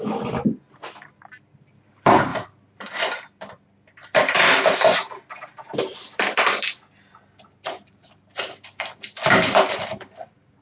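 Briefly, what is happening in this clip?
Irregular clattering.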